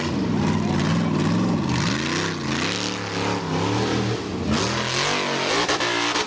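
Rock bouncer buggy's engine revving hard in repeated surges, its pitch rising and falling as the tyres claw up a steep dirt wall. A quick run of sharp knocks comes about six seconds in, as the buggy rears up against the wall.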